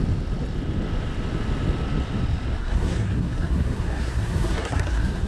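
Steady wind rush on the microphone of a moving motorcycle, with the motorcycle running underneath.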